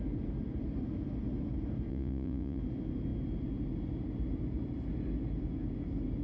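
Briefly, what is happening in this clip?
Steady cabin noise inside an Airbus A321 airliner in flight, descending low over the ground: a constant low rumble of engines and airflow with a faint, steady high whine above it.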